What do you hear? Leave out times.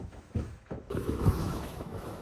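Rustling of a nylon jacket being taken off, the fabric swishing and crinkling, with a few sharp clicks.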